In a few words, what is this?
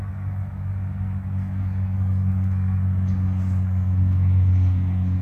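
machine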